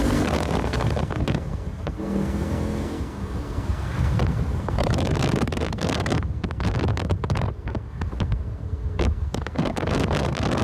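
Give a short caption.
2017 Mustang GT's 5.0-litre Coyote V8 running through a Roush axle-back exhaust with an H-pipe resonator delete as the car drives along.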